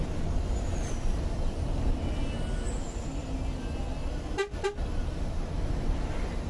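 Steady low engine and road rumble inside a moving intercity bus, with a short double toot of a vehicle horn a little past the middle.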